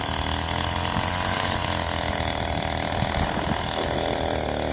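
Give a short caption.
Small 43cc two-stroke cultivator engine running steadily.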